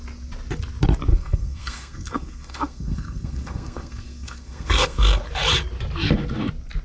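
Micro pig rooting and sniffing along the floor of her pen, foraging for dropped corn, with a sharp knock about half a second in and a louder spell of snuffling around four and a half to five and a half seconds in.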